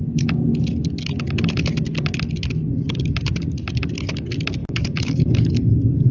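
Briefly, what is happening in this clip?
Typing on a computer keyboard.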